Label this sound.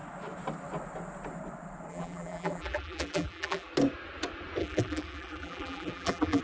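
electrical box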